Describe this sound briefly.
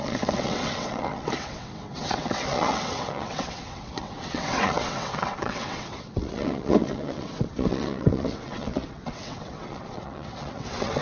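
Perforated car wash sponges soaked in thick laundry-detergent lather being squeezed and kneaded by gloved hands: wet squelching with crackling foam, coming in irregular swells with many small pops and clicks.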